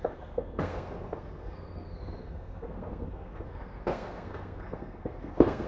East Garfield Park, Chicago, July 4th fireworks - July 4th fireworks
fireworks, July 4th, illegal, celebration, explosive, Chicago
IL, USA, 4 July 2010, 20:54